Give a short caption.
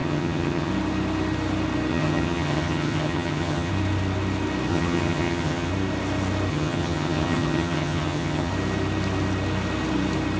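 Kubota compact tractor's diesel engine running steadily at working speed, driving a Land Pride FDR1672 finish mower that is cutting grass. The low hum wavers slowly and regularly.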